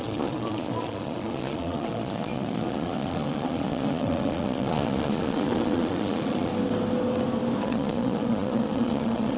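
Mercedes Sprinter minibus heard from inside on a ride, its engine and drivetrain running with a steady whine that slowly rises in pitch as it gathers speed, over road rumble.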